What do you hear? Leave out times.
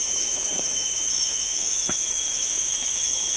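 Insect chorus of crickets or similar insects trilling, a steady high-pitched drone, with a few faint ticks.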